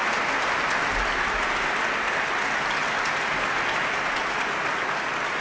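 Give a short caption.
Large audience applauding.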